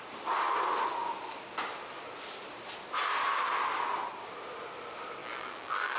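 Three forceful, loud breaths by a weightlifter, a couple of seconds apart, as he psyches himself up over the bar before a lift.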